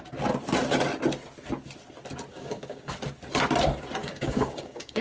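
Cardboard shipping box being handled and opened: irregular scraping, rustling and knocking of cardboard, with the loudest scrape a little past the middle.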